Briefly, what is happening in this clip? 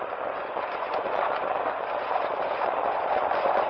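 Yamaha FJR1300 motorcycle ridden over loose dirt and gravel: a steady rush of wind and tyre noise.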